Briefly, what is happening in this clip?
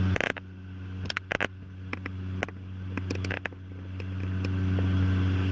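Twin-propeller turboprop seaplane (de Havilland Canada DHC-6 Twin Otter) in cruise, heard from inside the cabin as a loud steady propeller drone.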